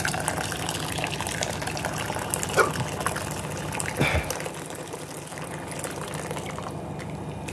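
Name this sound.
water pouring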